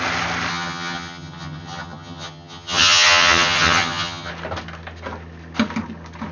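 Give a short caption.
Crushed stone (3/8-inch gravel) scooped from buckets and poured into a Harbor Freight 3.5 cu ft cement mixer's turning drum: rattling, rushing pours in several bursts.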